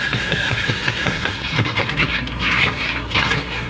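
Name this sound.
ice stirring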